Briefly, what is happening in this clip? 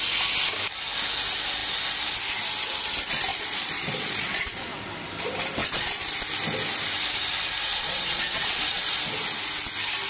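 Automatic screw counting and packing machine running.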